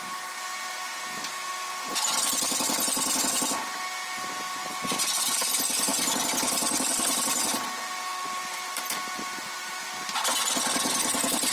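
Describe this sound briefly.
Fine-toothed fret saw cutting fret slots into a karri guitar fingerboard.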